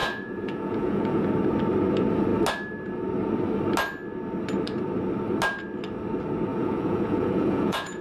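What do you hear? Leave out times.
Blacksmith's hammer striking red-hot coil-spring steel on an anvil, each blow with a short metallic ring.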